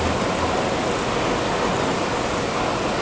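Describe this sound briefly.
Steady, loud rushing rumble in an underground metro station, with no distinct clicks, squeals or announcements.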